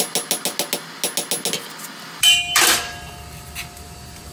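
Quick, light hand-hammer taps on red-hot steel against an anvil, about six a second in two short runs, rounding and cleaning up a drawn-out point. Then, over a steady low hum, a single loud metallic clank that rings on briefly.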